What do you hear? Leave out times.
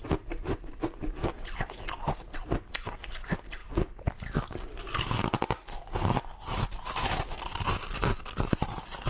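Refrozen shaved ice being bitten and chewed close to a clip-on microphone: a dense, continuous run of crisp, crackling crunches.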